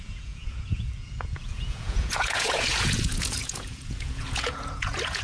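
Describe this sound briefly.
Water splashing and sloshing as a hooked fish thrashes at the surface beside a kayak while a landing net is swept through the water.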